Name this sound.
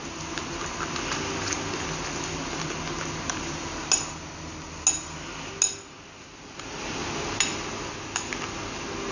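sizzling oil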